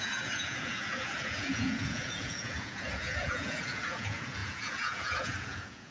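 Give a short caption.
Freight train of open box wagons rolling slowly past, the wagons' wheels squealing high and metallic over a steady rumble of wheels on rail.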